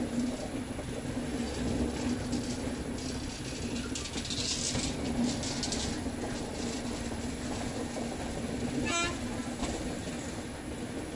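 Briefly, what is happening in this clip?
Express passenger train running around a curve, heard from an open coach door: a steady rumble of wheels on the rails with a low hum, and occasional clacks over the rail joints.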